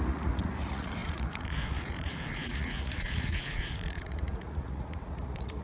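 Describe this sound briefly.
Fishing reel's clutch (drag) ratcheting as a hooked carp pulls line.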